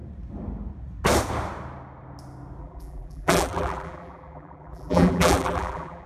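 Four shots from a Glock 43X 9 mm subcompact pistol, each ringing on in the echo of an indoor range. Two shots are spaced a couple of seconds apart, then two come in quick succession near the end.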